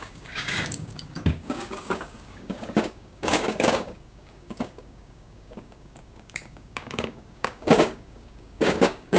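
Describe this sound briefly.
Forceps and small parts being handled at a workbench, with plastic tubing being fitted over the forceps tips: irregular clicks, scrapes and rustles.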